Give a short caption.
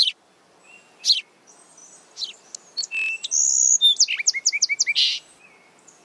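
Sparrow calls.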